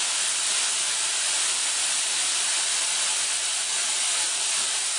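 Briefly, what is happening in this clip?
Friction stir welding machine working aluminium plate, its spindle tool turning in the joint: a loud, steady hiss that does not change.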